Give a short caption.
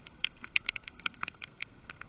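Rain: raindrops striking close to the microphone in many irregular sharp taps, over a faint hiss of rainfall.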